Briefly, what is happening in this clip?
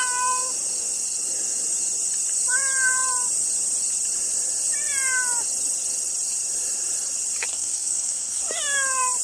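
Domestic cat meowing.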